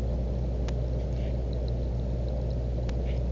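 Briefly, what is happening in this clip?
Steady, muffled low rumble with a low hum, the sound of aquarium water picked up by a camera in a waterproof housing submerged in the tank, with a few faint clicks.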